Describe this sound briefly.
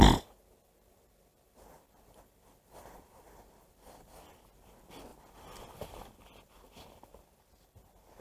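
Scattered handling noises from an angler working a baitcasting rod and reel with gloved hands.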